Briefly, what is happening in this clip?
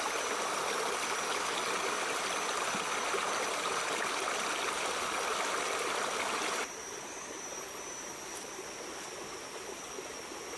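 Small rocky stream running over a low cascade: a steady rush of water.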